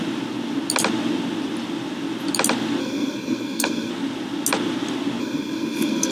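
Sharp computer mouse clicks at irregular intervals, some in quick pairs and a short cluster near the end, over a steady low hum.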